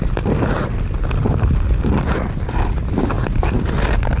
Vodní nádrž Hostivař, iceskate expedition
trip along the botič creek to the frozen dam in Hostivař